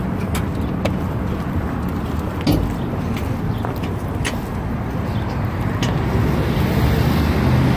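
Steady road-traffic rumble from cars, with light scattered ticks and a single sharp knock about two and a half seconds in.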